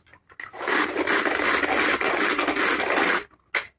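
Manual pull-cord vegetable chopper being worked by hand, its blades churning aloe vera gel: a ragged plastic whirring and rattling for about two and a half seconds, with a brief plastic clatter near the end.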